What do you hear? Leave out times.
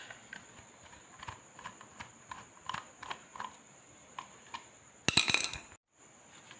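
Clicks, taps and knocks of hard parts being handled and fitted together: a sight's mounting screw, rail mount and housing.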